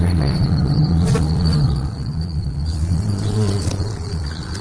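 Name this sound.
bumblebee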